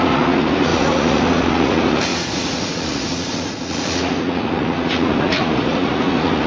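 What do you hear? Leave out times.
Industrial stainless-steel frying machine running: a steady machine hum with a held tone and a few light clicks.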